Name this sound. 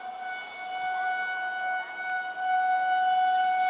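train horn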